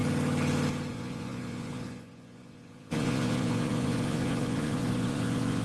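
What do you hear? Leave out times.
Pickup truck engine running at a steady, even idle, a deep drone.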